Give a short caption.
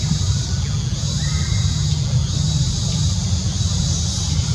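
Steady high-pitched drone of insects.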